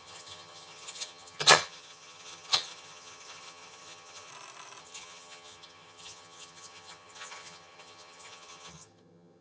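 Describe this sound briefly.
Kitchen tap running steadily into a stainless-steel sink while abalone are cleaned under it, with a few sharp clacks of the shells and a spoon against each other and the metal sink.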